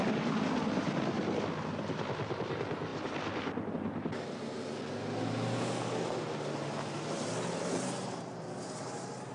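Helicopter rotor beating in quick pulses for about four seconds. Then a car engine runs while its tyres crunch over a dusty dirt road.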